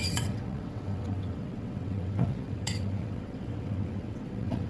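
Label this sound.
spoon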